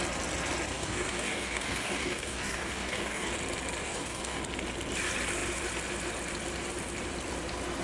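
Oil sizzling steadily in a frying pan as stuffed plantain patties fry, the sizzle changing about four and a half seconds in as another patty goes into the oil.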